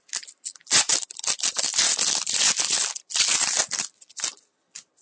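Foil wrapper of a hockey trading-card pack being torn open and crinkled by hand: dense crackling from about a second in until past four seconds, with a few scattered crinkles before and after.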